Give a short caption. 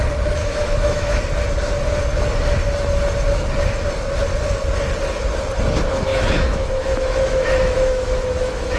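Bicycle ride on a wet road: steady wind and road noise.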